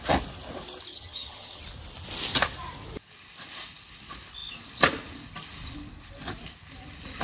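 Garden shovel digging into soil: three sharp strikes of the blade, spaced about two and a half seconds apart, the last two the loudest. Faint bird chirps in the background.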